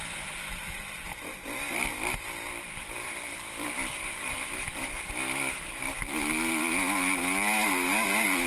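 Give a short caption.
Honda CRF250 motocross bike's four-stroke single-cylinder engine under hard riding, heard from the rider's helmet. The revs climb and fall back in several bursts of throttle, dropping between them for gear changes and corners.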